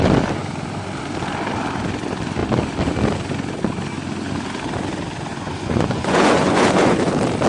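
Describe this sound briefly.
Sikorsky CH-53E Super Stallion heavy-lift helicopter hovering low with an external sling load, its rotors and turbines running loud, with rotor wash buffeting the microphone.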